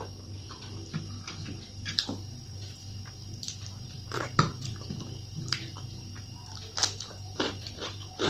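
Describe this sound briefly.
Close-up chewing of a rice meal with crisp fried potato chips.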